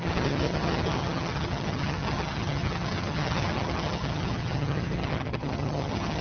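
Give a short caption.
Wind buffeting the microphone and road noise from a moving car, filmed at its open window.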